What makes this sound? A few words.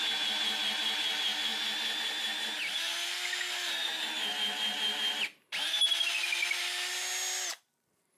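drill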